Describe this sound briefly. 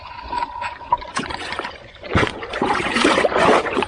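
Shallow pond water splashing and sloshing in irregular bursts as a plastic crate is pushed and moved through it, with occasional knocks.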